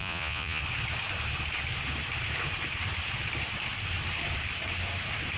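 Steady rain falling, a constant hiss with fine patter, over a low rumble.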